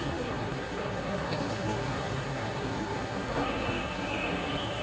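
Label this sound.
car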